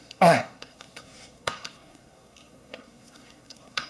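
Close-up eating sounds from someone eating spicy seafood noodle soup: chewing and mouth noises, with one loud short mouth sound that falls in pitch about half a second in, then a few sharp clicks.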